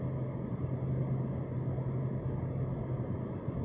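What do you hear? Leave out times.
Steady low mechanical drone with a strong hum and a rushing noise over it, typical of city machinery.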